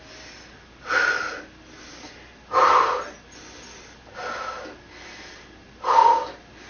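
A woman breathing hard with exertion while holding a seated V-sit ab hold: loud, breathy breaths about every second and a half, with fainter breaths in between.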